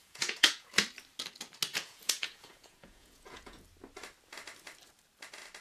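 Thin plastic water bottle crinkling and clicking as it is gripped and squeezed while drinking, loudest in the first couple of seconds, followed by softer, scattered ticks of the bottle being set down and a tarot deck being handled.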